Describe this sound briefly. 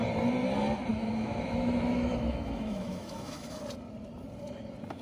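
Segway Ninebot GoKart Pro's built-in speaker playing a simulated engine sound that follows the throttle as the kart accelerates. The sound holds a steady pitch.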